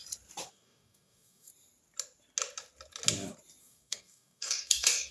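Hand socket ratchet clicking in short, separate bursts as it is worked on the stator's retaining nuts to check their tightness, with light metal handling knocks between.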